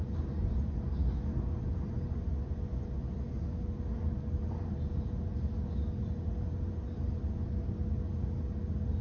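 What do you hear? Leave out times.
Steady running noise of a Waratah A-set double-deck electric train heard from inside the passenger cabin: a low rumble of wheels on rail with a constant hum over it and a few faint ticks.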